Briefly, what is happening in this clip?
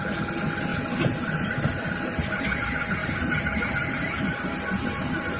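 Rostock Mini delta 3D printer running a print: its stepper motors whir steadily over a constant hum with one held tone.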